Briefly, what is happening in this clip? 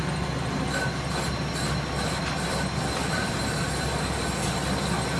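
Metal lathe running, spinning a steel pipe in its three-jaw chuck.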